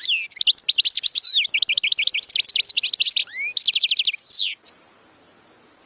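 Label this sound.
goldfinch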